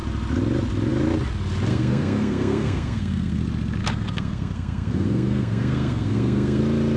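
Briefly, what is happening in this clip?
Can-Am Outlander 850 XT ATV's Rotax V-twin engine running under way on a trail, its revs rising and falling again and again with the throttle.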